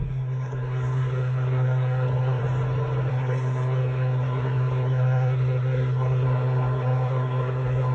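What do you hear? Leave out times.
Induction cooktop humming steadily with its cooling fan running, under a hiss from a pan of water heating noodles.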